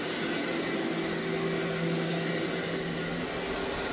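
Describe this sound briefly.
Canister vacuum cleaner running steadily on heavily soiled carpet, its motor humming under a broad rush of suction, with a few brief clicks of grit being pulled up.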